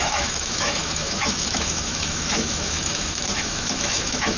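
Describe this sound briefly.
Chopped garlic, shallots and dried shrimp sizzling in hot oil in a frying pan, sautéed until fragrant, with a steady hiss and many scattered light clicks. A metal slotted spatula stirs them, scraping and tapping on the pan now and then.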